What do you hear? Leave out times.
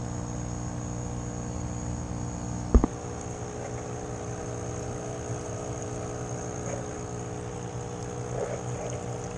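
Electric air pump humming steadily as it feeds air stones in hydroponic buckets.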